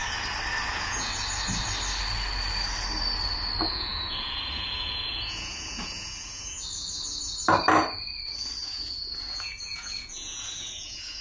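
A hand mixes and squeezes soft cake dough in a stainless steel bowl, with faint scraping against the metal. A steady high-pitched chirring runs underneath. About seven and a half seconds in come two sharp knocks, close together.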